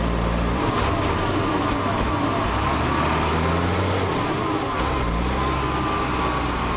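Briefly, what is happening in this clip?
Deutz tractor's diesel engine running steadily while driving, with a whine over the engine note. The engine note steps in pitch a couple of times.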